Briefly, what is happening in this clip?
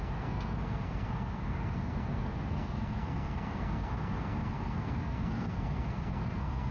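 Heavy diesel engine of an excavator running steadily as it works, a constant low rumble, with a few faint clinks now and then.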